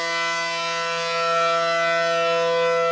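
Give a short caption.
ACA Allertor 125 rotating outdoor warning siren sounding a steady Alert tone at a held pitch.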